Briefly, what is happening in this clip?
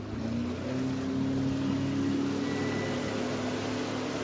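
Boat outboard motor running low and steady.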